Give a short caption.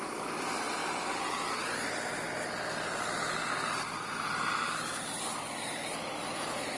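Snow-plough tractor's diesel engine running steadily, over a continuous rushing noise.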